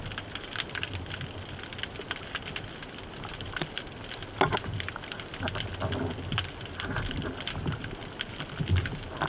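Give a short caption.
Underwater sound through a speargun-mounted camera's housing: a faint steady crackling.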